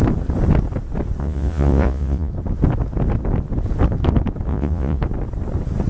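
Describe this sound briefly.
Wind buffeting the microphone on a moving boat, with water rushing past as a rough low rumble.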